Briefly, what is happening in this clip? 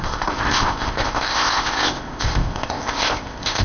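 Plastic wrap and card-pack wrappers being torn open and crinkled by hand, a run of crackling rips.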